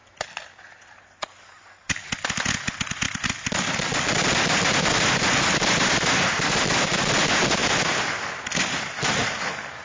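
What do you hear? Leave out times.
Consumer 1.4G aerial fireworks going off: scattered sharp bangs.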